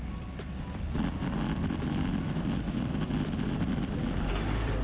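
Oncoming coach bus passing close by: a deep engine rumble with road noise that gets louder about a second in and stays loud as the bus draws alongside.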